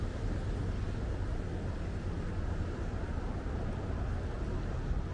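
City street traffic: a steady, deep rumble of passing vehicles with an even wash of noise over it.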